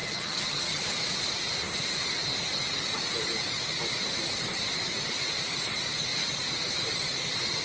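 Steady forest insect chorus: a continuous high-pitched drone, with a higher shrill layer that swells and fades about once a second.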